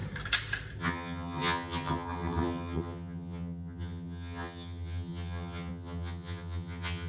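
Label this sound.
wrench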